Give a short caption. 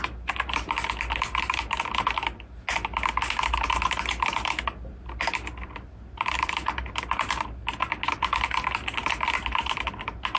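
Fast, continuous typing on a DrunkDeer G75 magnetic-switch mechanical keyboard.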